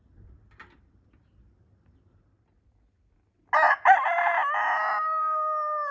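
Rooster crowing once, loudly, starting about three and a half seconds in: a choppy opening, then a long held note that cuts off sharply.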